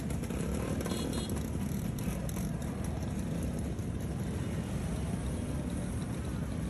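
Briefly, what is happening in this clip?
A long procession of motor scooters riding past one after another, their small engines running and revving.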